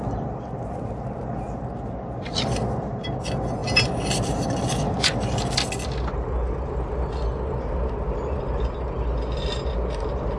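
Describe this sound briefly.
Thin electrical wire being handled and untangled: light clicks and scrapes over a steady low rumble.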